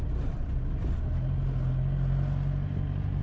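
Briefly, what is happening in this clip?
Songthaew pickup-truck shuttle driving along a road, heard from its open rear: a steady engine drone with rumbling road noise.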